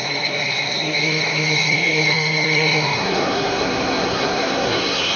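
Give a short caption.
Twin-engine carrier jet fighter's engines.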